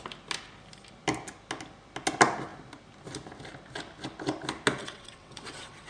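Scattered small clicks and taps of a screwdriver and fingers on the case of a Browan MerryIoT Helium hotspot as its Phillips screws are taken out, then the unit is picked up and handled.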